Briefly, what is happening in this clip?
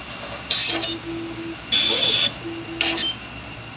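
Voltera V-One circuit board printer at work, its motors moving the conductive-ink dispensing head across the board.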